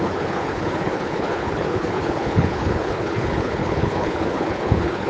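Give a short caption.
Steady background hiss of room noise.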